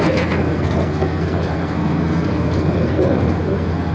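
Domestic pigeons cooing faintly in the background, with a low call standing out about three seconds in.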